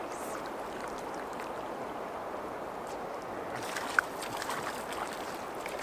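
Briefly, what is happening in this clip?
Steady rush of a shallow river's flowing water.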